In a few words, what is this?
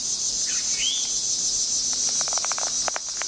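insect chorus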